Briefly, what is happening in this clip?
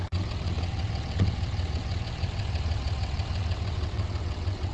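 Diesel pickup engine idling steadily with a knocking clatter while it boosts a car's dead battery through jumper cables.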